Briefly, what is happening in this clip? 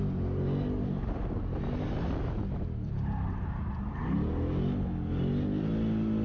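LS3 V8 in a Nissan 240SX being driven hard.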